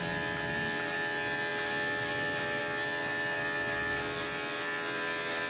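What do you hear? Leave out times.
Electric dog-grooming clippers running with a steady buzz as they shave a matted dog's coat short, with a few faint clicks.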